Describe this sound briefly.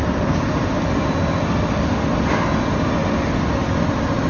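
A train moving along the platform tracks.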